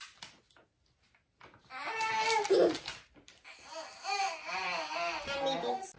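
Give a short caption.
Crinkling of a plastic bag as coconut flakes are poured from it into a small metal measuring cup, a run of crackly rustles. Later a young child's voice.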